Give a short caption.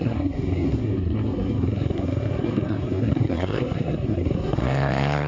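Sport ATV engine running under throttle as the quad is ridden over sand.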